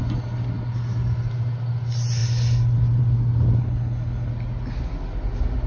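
A ferry's engine droning steadily, with a short hiss about two and a half seconds in.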